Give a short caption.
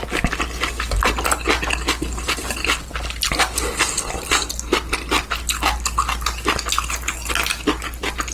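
Close-miked mukbang eating sounds: a man chewing and crunching through spicy beef offal soup with rice, kimchi, raw onion and green chillies, with many crisp clicks and crackles.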